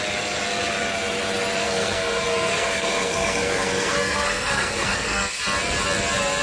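Corded angle grinder fitted with a plastic bristle stripping disc, running with a steady whine as it strips paint from a truck cab panel.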